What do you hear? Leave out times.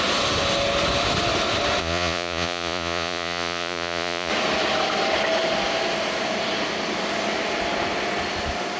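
Keihan 7000 series electric train pulling away, its running noise fading steadily as it recedes, with a faint whine that slowly drops in pitch.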